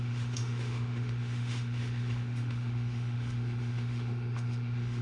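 Steady low electrical hum with faint sounds of two people chewing burgers and handling paper wrappers and napkins, and a couple of small clicks.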